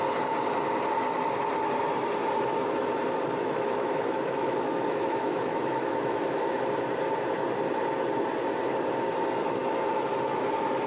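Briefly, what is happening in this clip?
Indexable face mill on a milling machine cutting a cast-iron Myford lathe saddle at a fast feed for a deliberately coarse surface: a steady rasping cut with a steady whine under it.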